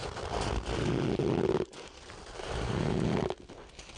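Crunchy crushed ice and powdery frost ice bitten and chewed close to the microphone: two long crackling crunches, each building up and then cutting off abruptly, the second starting about halfway through.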